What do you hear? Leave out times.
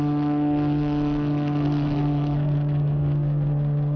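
RC model plane's motor and propeller running at steady cruise throttle, a loud even hum heard close up through the onboard camera's microphone.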